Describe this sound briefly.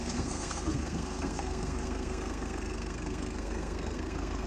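Diesel engine of a Hyundai 210 crawler excavator running steadily under load.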